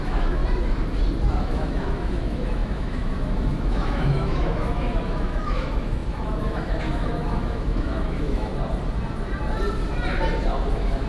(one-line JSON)
{"title": "Carrefour TanXin Store, New Taipei City - In supermarkets", "date": "2016-03-11 21:19:00", "description": "In supermarkets\nBinaural recordings\nSony PCM D100+ Soundman OKM II", "latitude": "25.19", "longitude": "121.44", "altitude": "32", "timezone": "Asia/Taipei"}